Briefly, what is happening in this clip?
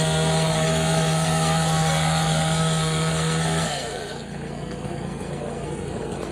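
Chainsaw running at high revs while sawing a log into planks.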